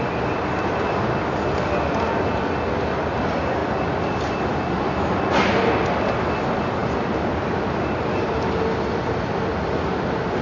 Wien Westbahnhof, Europaplatz, Wien, Österreich - Westbahnhof
waiting for the train